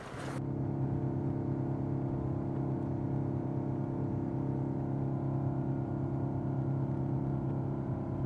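Shuttle boat's engine running steadily, a low even drone that comes in abruptly about half a second in.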